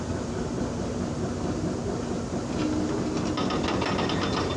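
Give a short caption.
Large hydraulic excavator working in hard rock: its diesel engine running under load.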